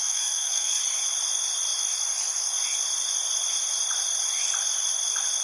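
A steady chorus of trilling insects: several unbroken high-pitched tones held level throughout, with a few faint short chirps.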